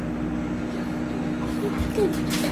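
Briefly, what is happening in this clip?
Panasonic microwave oven running with a steady hum while microwave popcorn heats. A few isolated sharp pops of the first kernels are scattered through it.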